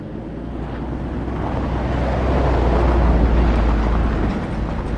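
A ute towing a loaded car trailer drives past over gravel: a steady low engine note with tyre noise, building to its loudest about three seconds in as it comes close, then easing off.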